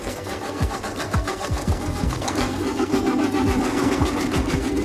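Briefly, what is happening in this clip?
Electric vegetable cutter running, its motor whirring with a rapid, even clatter as peeled onions are pushed through and chopped.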